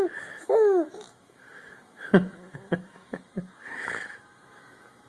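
Baby laughing: two squealing laughs that fall in pitch in the first second, then a few short gasping laugh sounds and a breathy sound about four seconds in.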